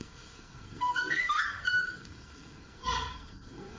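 Bird chirping: a quick run of high whistled notes about a second in, and a shorter call near the three-second mark.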